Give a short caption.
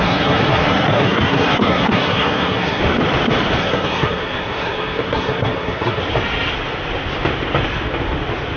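Steam-hauled passenger train's coaches rolling past, their wheels clicking irregularly over the rail joints, the sound fading steadily as the train draws away.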